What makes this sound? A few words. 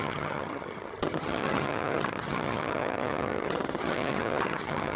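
fireworks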